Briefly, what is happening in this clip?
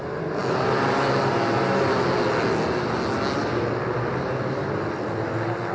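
A pack of classic racing motorcycles passing at speed down the straight, several engines running at once.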